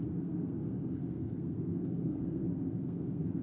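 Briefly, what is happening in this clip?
Steady cabin noise of a Boeing 737-700 in flight, heard from a window seat over the wing: airflow and CFM56-7B engines as an even, low, unchanging noise.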